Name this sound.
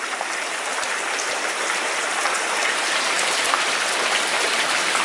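rain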